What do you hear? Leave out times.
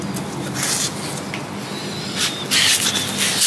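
A few short scrapes, rustles and clicks.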